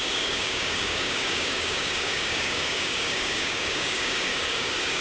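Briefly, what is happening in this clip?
Go-kart engine running steadily as the kart laps a dirt track, picked up by the kart's onboard camera so loud that the sound is overloaded and distorted into an even wash of noise with little change.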